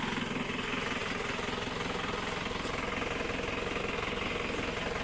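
A truck's engine running steadily at close range, with a fast, even low clatter of firing pulses.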